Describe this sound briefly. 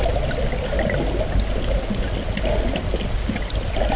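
Seawater sloshing and churning heard underwater, muffled, over a steady low rumble and scattered small clicks.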